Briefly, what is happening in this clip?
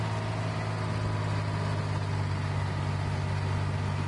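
Two-stroke diesel engine of an Ingersoll-Rand portable screw air compressor running steadily.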